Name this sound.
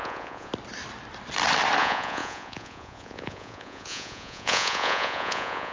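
hockey puck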